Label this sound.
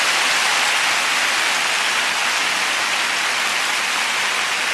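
crowd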